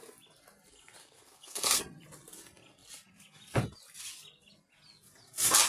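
Ducklings scuffling in a cardboard box while being handled: three short rustling bursts about two seconds apart, the middle one a sharp knock, with faint peeping between them.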